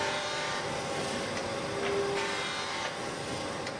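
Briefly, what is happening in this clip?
Print-shop paper-handling machinery running: a steady mechanical clatter and hiss.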